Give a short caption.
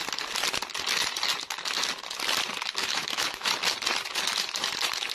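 Plastic snack wrapper crinkling and crackling under the fingers as it is squeezed and torn open.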